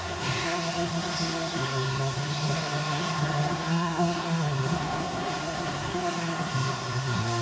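Piqua 40 series vertical baler's electro-hydraulic power unit running: a steady motor-and-pump hum with several fixed tones over a low, wavering drone.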